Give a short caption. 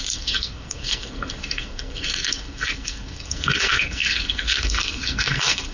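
Scissors snipping through a slime-filled plastic piping bag, with the plastic crinkling and slime squishing out.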